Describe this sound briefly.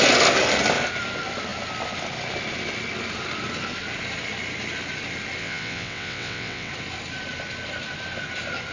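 Small battery-powered motors of Trackmaster toy trains running with a steady whine that wavers slightly in pitch.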